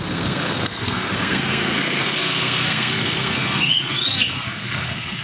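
Street traffic: cars and motorcycles running past with a steady engine rumble and tyre noise, with a short high chirp about two-thirds of the way in.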